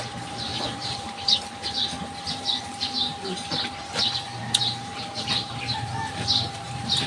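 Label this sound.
bird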